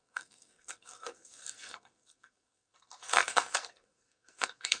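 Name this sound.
package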